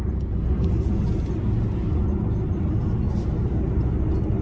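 Steady low rumble of tyre and road noise heard from inside a car's cabin while driving on a motorway.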